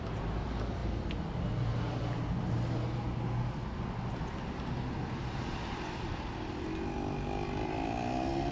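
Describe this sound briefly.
Road traffic: a steady rumble of cars passing on a busy street.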